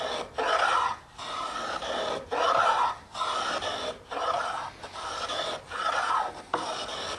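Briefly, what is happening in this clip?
Lie-Nielsen rabbet block plane taking shavings off the edge of a wooden board, chamfering its corner.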